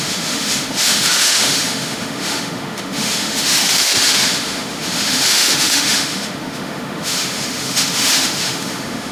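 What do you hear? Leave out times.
Thin plastic garbage bag crinkling and rustling in short, irregular bursts as a pet monkey tugs and tears at it.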